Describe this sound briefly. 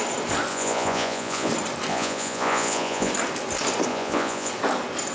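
Legend Leopard kittens scampering and pouncing on carpet: irregular soft thumps and patters of paws landing as they chase a toy.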